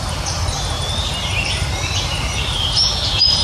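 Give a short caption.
Outdoor ambience.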